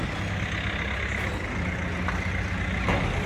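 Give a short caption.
A heavy vehicle's engine running steadily, a low rumble, with a few short knocks.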